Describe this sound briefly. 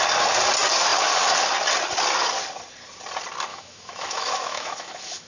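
Plastic toy jeep with dolls in it pushed across a tiled floor.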